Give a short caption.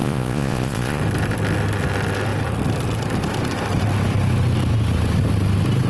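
Motorcycle engine running steadily as the bike rides along in traffic, with a constant loud rush of road noise.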